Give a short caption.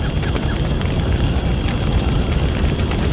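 Frogs calling over a steady high drone.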